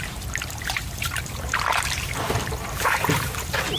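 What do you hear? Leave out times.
Irregular splashing and sloshing of shallow muddy water as someone wades through it barefoot, with water trickling, over a steady low rumble.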